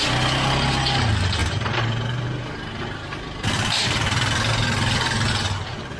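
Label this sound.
vehicle engine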